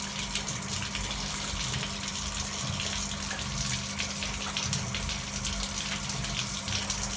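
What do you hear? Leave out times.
Water running steadily into a garden fish pond, splashing on the surface.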